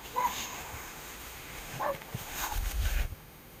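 A few faint, short animal calls, one about half a second in and another about two seconds in, over a quiet background, with a brief low rumble about three seconds in.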